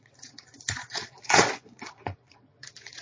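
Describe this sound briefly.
Foil wrappers of trading-card packs crinkling and tearing as they are opened by hand, in irregular bursts, with cards flicked through between them.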